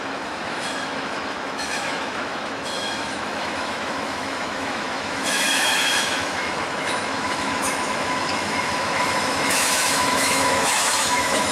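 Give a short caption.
VIA Rail P42 diesel locomotive and its HEP-II passenger cars rolling slowly over the curving station approach tracks, getting louder as the train draws near.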